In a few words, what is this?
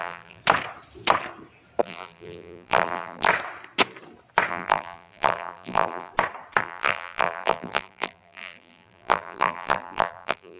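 machete chopping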